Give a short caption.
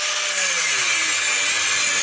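Mains-powered, high-torque angle grinder with a 1.2 mm cutting disc running steadily as it cuts through a Litelok motorcycle lock.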